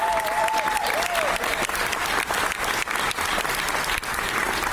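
Large audience applauding, many hands clapping steadily.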